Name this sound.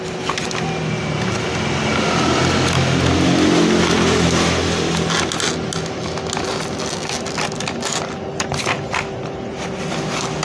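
plastic packaging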